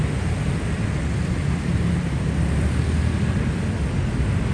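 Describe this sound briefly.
Dense motorcycle and scooter traffic passing continuously in a steady, loud rumble.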